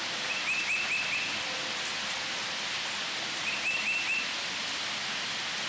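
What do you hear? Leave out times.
Heavy rain falling steadily.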